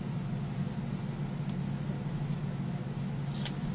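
Scalloped paper layer being handled by hand: a few faint, light clicks and rustles, a couple at the start, one about one and a half seconds in and a short cluster near the end, over a steady low background hum.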